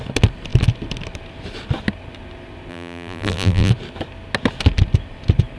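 Computer keyboard keystrokes in quick irregular clusters, sharp clicks with a low thump: code being typed, copied and pasted in a text editor.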